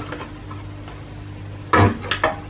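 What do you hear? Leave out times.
Pro Spot stud welder welding a zigzag pulling wire onto a metal panel.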